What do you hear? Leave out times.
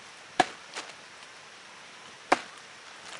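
Chopping with a blade onto wood.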